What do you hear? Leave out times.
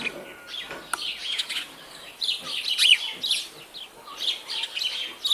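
Many small birds chirping and twittering in a dense, continuous chorus, with a few lower-pitched animal calls now and then, fitting hens clucking.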